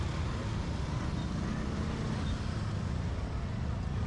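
Busy street traffic: a steady, loud low rumble of passing vehicles.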